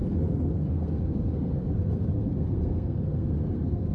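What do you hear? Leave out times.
Loud, steady low rumble inside an airliner cabin as the plane rolls along the runway: jet engine noise and wheel rumble heard through the cabin.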